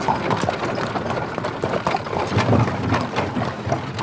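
Horse hooves clip-clopping on stone paving as a horse-drawn carriage moves along, a quick irregular run of clicks and knocks.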